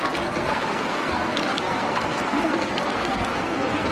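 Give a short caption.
Shallow river flowing over rocks and pebbles: a steady rush of water.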